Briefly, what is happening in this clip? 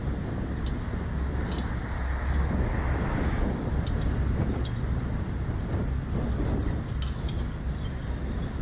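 Road traffic with engines idling at a stop: a steady low rumble of engines and traffic.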